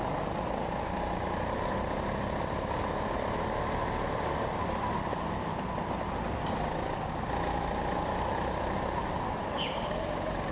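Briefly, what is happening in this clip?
Go-kart petrol engine running hard, heard from on board, its note rising and falling as the kart accelerates and lifts through the corners. A few brief high squeals cut through now and then.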